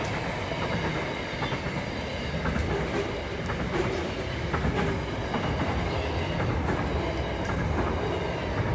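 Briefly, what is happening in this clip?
Diesel-hauled freight train passing close by.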